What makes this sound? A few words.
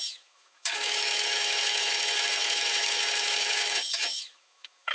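lathe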